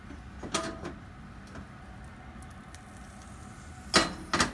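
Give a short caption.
Cast iron skillet knocking against metal as it is handled, a few sharp clanks spread out.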